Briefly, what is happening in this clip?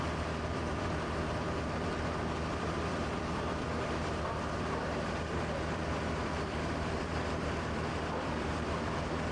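Steady engine drone with a low hum and several steady tones above it.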